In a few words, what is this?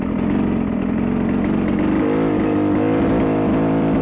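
motorcycle engine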